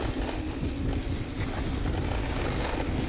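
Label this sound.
mountain bike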